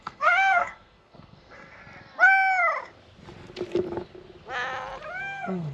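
Cat meowing three times, each a high, arching call about half a second long, the middle one the loudest.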